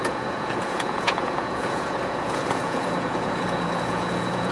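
Iveco Stralis truck driving: steady engine and road noise, with a few light clicks in the first second or so and the engine's hum settling into a steady low note about three seconds in.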